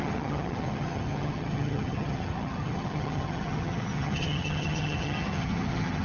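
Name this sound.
car engine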